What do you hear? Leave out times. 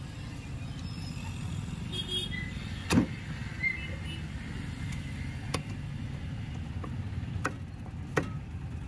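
Large knife chopping a katla fish into pieces on a wooden block: a couple of single chops.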